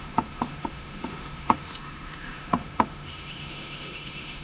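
Light, irregular clicks and taps, about eight in the first three seconds, from a fillet knife working inside a flounder on a cleaning table. A bird chirps faintly several times in quick succession near the end.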